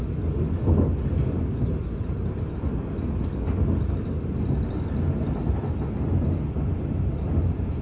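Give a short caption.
Airport people-mover train running at speed, heard from inside the car: a steady low rumble with a few brief knocks.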